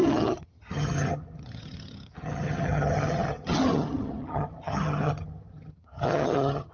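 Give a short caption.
Tiger roaring and growling, a series of loud, rough roars with short gaps that cuts off abruptly.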